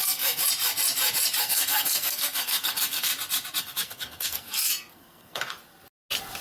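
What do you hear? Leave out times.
Hand hacksaw cutting a thin metal sheet clamped in a bench vice, in long runs of steady back-and-forth strokes. Through the longer run the sheet rings with a tone that slowly falls in pitch.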